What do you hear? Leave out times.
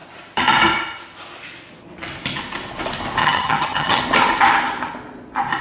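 Pizza served with metal tongs onto a ceramic plate.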